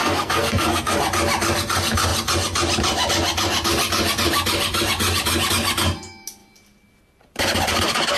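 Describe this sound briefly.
Hand-held jeweler's saw with a titanium frame sawing with fast back-and-forth strokes, in three bursts separated by short pauses; in the first burst the pitch of the blade's rasp slowly falls, and the last burst is the blade cutting through thin plywood.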